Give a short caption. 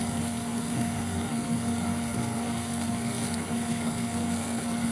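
Steady low electrical hum with faint hiss underneath: the room tone of a quiet recording.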